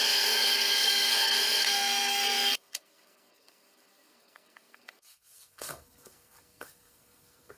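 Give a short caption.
Benchtop drill press motor running steadily while it drills holes through a thin aluminium strip on a particleboard plate.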